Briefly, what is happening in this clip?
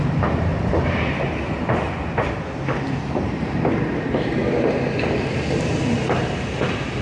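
City street traffic: a steady rumble of vehicles passing on the road beside the sidewalk.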